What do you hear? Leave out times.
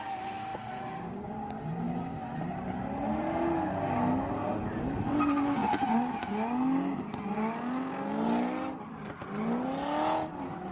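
Drift cars' engines revving up and down over and over while their tires squeal through sideways slides.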